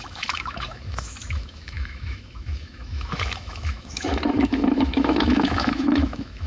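Hands groping and splashing through shallow stream water, feeling along the muddy bottom for freshwater snails, with the water sloshing around them. The splashing gets louder about four seconds in.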